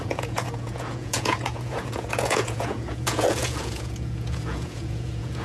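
Rustling and crinkling of packaging as items are handled in a box, with sharper crackles about two and a half and three and a half seconds in, over a steady low hum.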